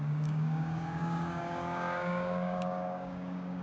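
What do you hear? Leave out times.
Road traffic driving past on a multi-lane street.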